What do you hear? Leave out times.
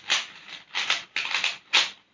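A plastic 3x3 Rubik's cube turned by hand in a string of quick layer turns, its pieces clicking and rattling, as a last-layer algorithm is run through, with a few short pauses between moves.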